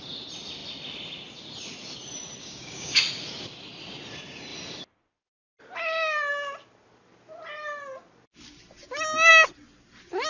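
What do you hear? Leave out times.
A tabby kitten meowing: four short, high mews, the last two loudest.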